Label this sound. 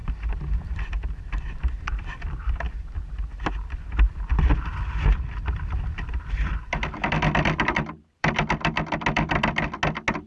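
RC boat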